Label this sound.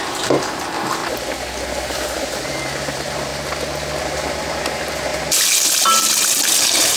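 frying oil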